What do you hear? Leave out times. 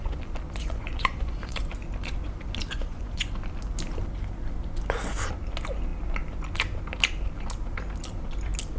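Close-miked biting and chewing of a custard tart with a crisp pastry crust: the crust crackles and crunches with many small sharp clicks as it is chewed.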